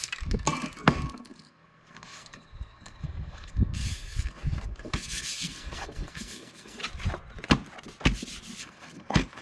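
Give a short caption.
Aerosol spray-paint can hissing in long sprays, mixed with paper crinkling and rubbing and sharp handling clicks and knocks.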